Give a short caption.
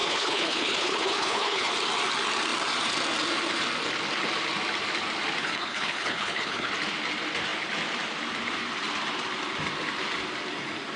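Model 0-6-0 tank locomotive with a small five-pole electric motor running on the layout's track: steady motor whir and wheel rumble on the rails.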